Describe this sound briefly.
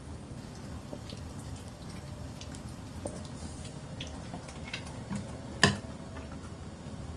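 Pomeranian puppy chewing meat, with wet smacking and many small clicks of its mouth and teeth.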